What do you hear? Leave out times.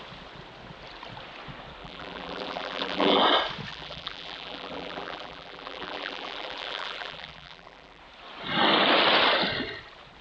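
Small waves breaking and washing up a pebble beach, coming as separate swells with a hiss between them.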